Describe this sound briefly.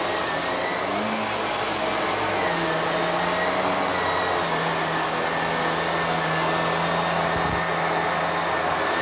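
Bissell PowerLifter Swivel Pet upright vacuum cleaner running steadily as it is worked over a mattress. Its motor gives a constant high whine over a loud rush of air.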